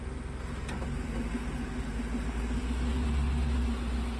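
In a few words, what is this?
engine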